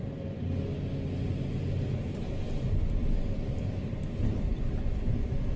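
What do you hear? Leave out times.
Excavator's diesel engine and hydraulics running steadily, heard from inside the operator's cab.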